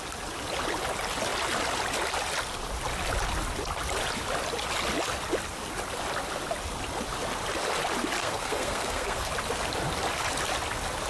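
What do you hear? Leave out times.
Rushing water, rising and falling in uneven swells.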